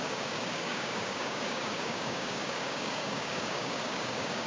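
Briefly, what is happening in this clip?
Fast mountain stream water rushing over smooth granite chutes and small falls, a steady rushing.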